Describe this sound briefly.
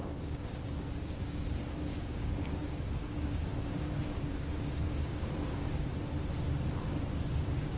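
Steady background hiss with a low, constant hum and rumble, with no distinct events.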